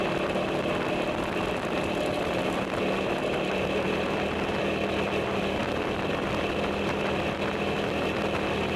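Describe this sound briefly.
TGB Blade 550 quad bike's single-cylinder four-stroke engine running at a steady cruising speed as the quad drives along a grassy track, an even engine drone with no change in pitch.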